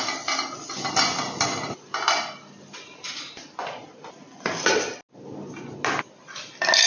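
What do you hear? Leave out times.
Kitchen handling sounds: clatters and knocks of steel cookware and a plastic chopper jar as dates and nuts are moved about.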